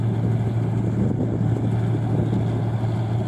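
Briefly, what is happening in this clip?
New Holland 1545 combine harvester running under load as it cuts ripe rice: a steady deep engine hum under a dense mechanical din from the header and threshing gear, growing a little louder as the machine comes closer.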